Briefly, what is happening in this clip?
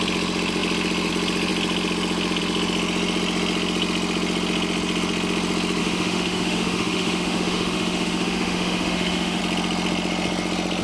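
The Yanmar diesel engine of a John Deere 2653A trim reel mower running steadily.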